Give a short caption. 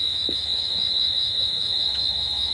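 Steady, high-pitched insect trill, typical of a cricket, with a fine even pulsing and a few faint ticks over it.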